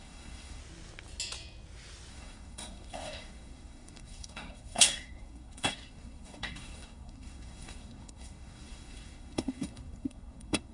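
Scattered light knocks and metal clinks as sticks are fed into a wood-burning camp stove and a metal kettle is set back on top of it, the loudest knock about five seconds in.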